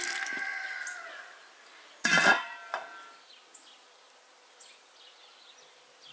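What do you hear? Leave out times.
A large stainless steel stockpot set down and shifted on a stone stove.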